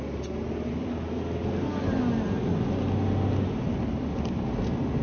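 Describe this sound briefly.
Car engine and road noise heard from inside the cabin, growing steadily louder as the car pulls away from a stop and gathers speed.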